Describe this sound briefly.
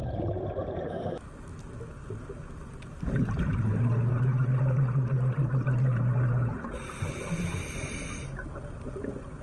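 Underwater sound picked up by a diver's camera, with scuba regulator breathing.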